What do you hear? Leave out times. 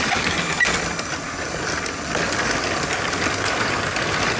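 Lego City trains running on plastic track: their Power Functions electric motors whirring and the plastic wheels clattering over the track joints as they pass.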